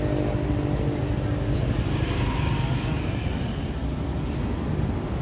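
Motor scooters running past on the street, a steady low rumble of traffic; one engine's hum fades out in the first second or two.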